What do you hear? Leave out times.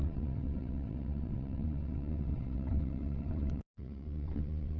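Steady low rumble of road and engine noise from a vehicle driving on a snow-packed highway, heard from inside the vehicle.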